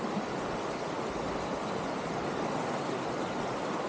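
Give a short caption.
River water flowing steadily over a shallow, rocky bed: an even, unbroken rush.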